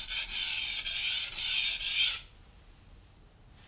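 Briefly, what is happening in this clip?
Steel knife blade being stroked back and forth on a Naniwa Professional 600 grit whetstone, a steady gritty rasping of repeated strokes.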